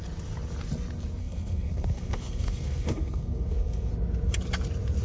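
Car running, heard from inside the cabin: a steady low rumble that grows slightly louder as the car gets under way, with a few light clicks.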